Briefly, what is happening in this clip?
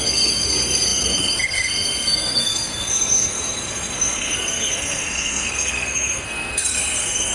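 Loaded rail-carrying flat wagons (BRN type) rolling slowly, a steady low rumble with thin, wavering high-pitched wheel squeals that come and go, a few of them briefly sharper and louder.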